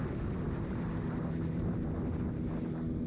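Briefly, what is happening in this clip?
Sport bike's inline-four engine running at a steady cruising note, with wind rushing over the camera microphone.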